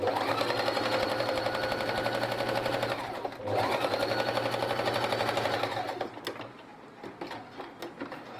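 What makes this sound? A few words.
sewing machine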